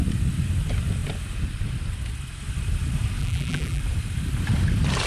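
Wind buffeting the microphone as a steady low rumble. About four and a half seconds in, a short splash as a hooked bass thrashes at the surface beside the boat.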